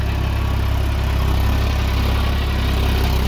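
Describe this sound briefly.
Eicher tractor's diesel engine running steadily as the tractor pulls a rotavator through a flooded paddy field. The engine grows louder as the tractor comes closer.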